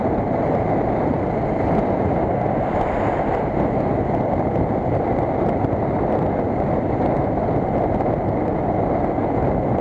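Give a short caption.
Suzuki DR 600's single-cylinder four-stroke engine running steadily at cruising speed on the road, mixed with wind noise on the bike-mounted camera's microphone.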